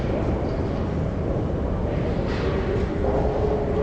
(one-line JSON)
{"title": "Ceska sporitelna bank, interior", "date": "2011-04-03 10:26:00", "description": "inside of the neorenessance building of the Bank, former museum of Klement Gottwald.", "latitude": "50.09", "longitude": "14.42", "altitude": "204", "timezone": "Europe/Prague"}